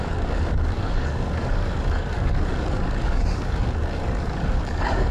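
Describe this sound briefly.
Steady rush of wind and road noise from a road bike riding on asphalt, picked up by the bike's camera.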